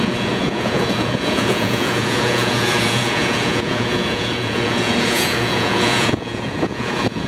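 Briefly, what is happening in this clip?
Freight train of tank cars rolling past at close range: the steady clatter and rumble of steel wheels on the rails, car after car.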